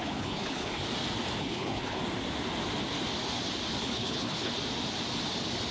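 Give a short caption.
Rain-swollen mountain stream rushing over rock slabs and small cascades: a steady, loud rush of water.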